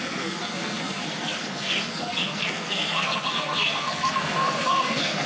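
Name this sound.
bird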